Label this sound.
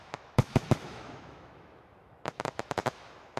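fireworks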